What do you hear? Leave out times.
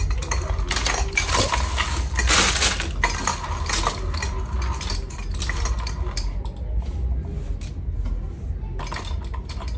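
Stainless-steel knives clinking and scraping against a metal rotating knife stand as they are slotted in and moved.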